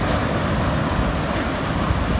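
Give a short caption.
Ocean surf washing onto a sandy beach with wind buffeting the microphone, a steady rushing noise with gusty low rumble.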